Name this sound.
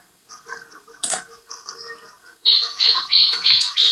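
bird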